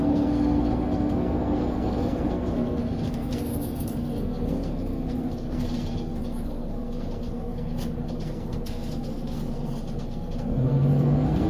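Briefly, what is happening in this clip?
Scania L94UB Lahti Scala city bus under way.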